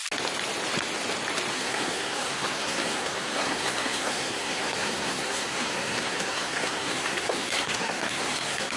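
Steady rain falling, an even patter with scattered sharper drop ticks.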